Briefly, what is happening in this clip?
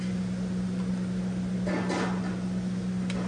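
Steady low hum of restaurant kitchen and buffet equipment.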